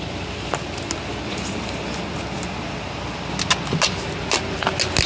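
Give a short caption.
Black plastic trash bag and garden fabric liner crinkling and rustling as they are handled and pressed into a laundry hamper, with sharp crackles scattered throughout.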